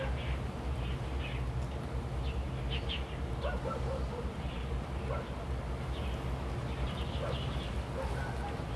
Fishing village, In the dike above, Dog barking, Bird calls, Rainy days
Zoom H2n MS+XY
Linyuan District, 港嘴堤防201號, 22 November 2016, 11:54